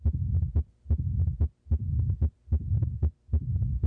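Heartbeat heard through a stethoscope, about five beats evenly spaced at roughly 75 a minute. Each beat has sharp heart sounds with a whooshing murmur filling the gap between them: turbulent blood flow, as from a stenosed or leaking valve.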